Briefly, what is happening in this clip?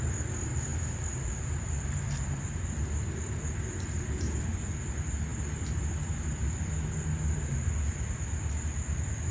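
Outdoor summer ambience: a steady high-pitched drone of insects, crickets or similar, over a low background rumble.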